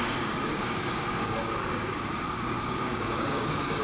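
Small DC motor on a microprocessor trainer board running steadily, turning its slotted disc to the item position selected by button 6, over a steady room hum.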